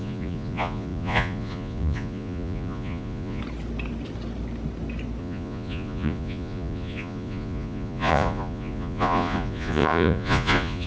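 Close-miked eating sounds: a few faint clicks of a plastic fork in a foam cup of birria ramen, then, about eight seconds in, a sharp wet mouth smack followed by a cluster of loud smacking and slurping sounds.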